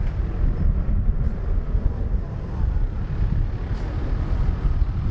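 Strong gusty storm wind buffeting the microphone: a steady, heavy low rumble.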